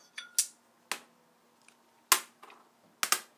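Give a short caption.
Flywheel alternator magnets clacking as they are handled and set down on a sheet-metal bench top: a string of about nine sharp clicks.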